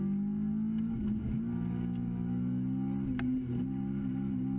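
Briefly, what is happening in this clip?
Honda Civic rally car's four-cylinder engine, heard from inside the cabin, pulling hard at stage pace.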